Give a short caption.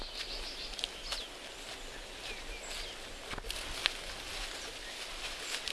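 Outdoor field-edge ambience: a steady rustling hiss with a low wind rumble on the microphone, broken by scattered faint clicks and rustles.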